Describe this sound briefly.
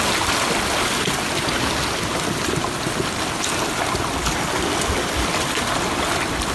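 Flash-flood debris flow: muddy water carrying branches and logs washes steadily over a dirt track, with a few faint sharp clicks.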